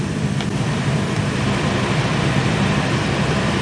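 An engine of construction machinery running steadily at a constant speed, an even low hum.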